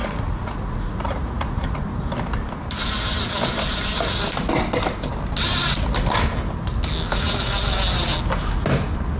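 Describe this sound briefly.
Cordless drill-driver running in several short bursts, driving the screws that fix a cat flap's mounting ring. Sharp clicks and knocks from handling the plastic flap come between the bursts.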